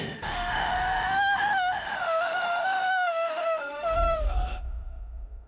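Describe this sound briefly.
A woman's screams of labour pain in film audio.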